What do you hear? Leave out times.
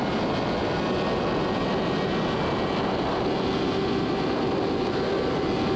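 Sport motorcycle running at speed on a motorway: a heavy rush of wind noise with the engine's steady tone under it.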